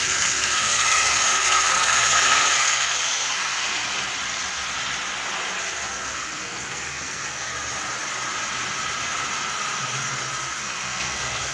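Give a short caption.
H0-scale model train running on the layout track: the small electric motor and gears whirring, with the wheels rattling on the rails.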